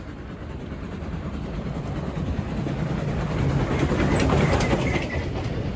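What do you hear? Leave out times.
Heritage steam train passing close by.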